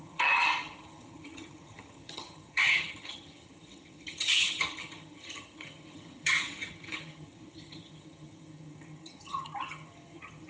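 A drinking glass set down on a stone countertop with a ringing clink, followed by a few sharp knocks and taps as a cardboard juice carton is picked up and opened. Near the end, orange juice pours softly from the carton into the glass.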